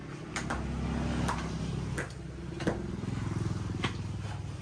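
An engine running steadily, with sharp knocks of tools striking at uneven intervals, about six in all.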